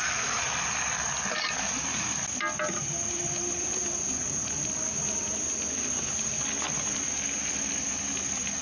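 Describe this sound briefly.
Steady high-pitched chorus of crickets and other night insects.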